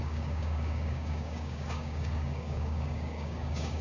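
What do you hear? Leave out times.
Pressure washer running with a steady low hum.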